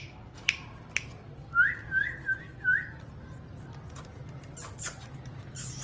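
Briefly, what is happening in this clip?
Indian ringneck parakeets calling: sharp, shrill screeches and short chips, broken by runs of wavering whistled notes.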